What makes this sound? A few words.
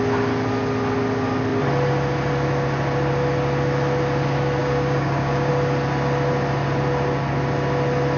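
crane engine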